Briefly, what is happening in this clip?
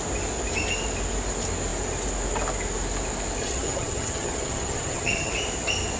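Steady high-pitched insect drone.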